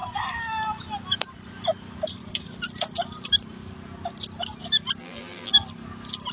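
Grey francolin pecking and scratching in dry, crumbly soil: a run of small irregular clicks and ticks, with one sharper, louder click about a second in.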